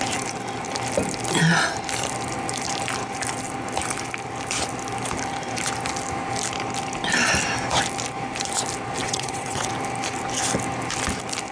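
Hand potato masher working cooked russet potatoes in a mixing bowl: soft squishing with irregular clicks and knocks of the wire masher against the bowl.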